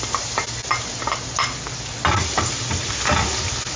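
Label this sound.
frying garlic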